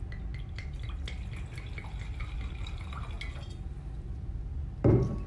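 Liquid being poured into a glass, with small drips and clinks, and one loud knock near the end.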